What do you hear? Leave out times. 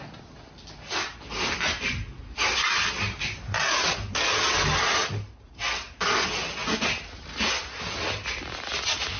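Packing paper rustling and crumpling as household items are wrapped for moving, in irregular bursts, with a few small knocks of objects being handled.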